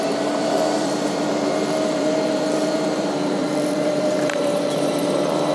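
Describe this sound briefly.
A faint, steady motor drone holding two tones that drift slightly in pitch, over a light hiss.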